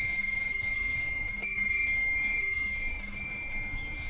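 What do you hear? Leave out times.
A set of Japanese fūrin wind chimes ringing together in the breeze: Myōchin iron fire-chopstick chimes, Nambu cast-iron bells, Nousaku metal bells and a sanukite stone chime. They make a steady high, clear ring of overlapping strikes that never dies out.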